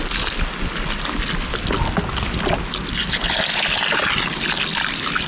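Chicken stock poured from a carton into a large cast iron skillet of rice, sausage and vegetables, splashing steadily and growing louder about halfway through, with small scattered crackles.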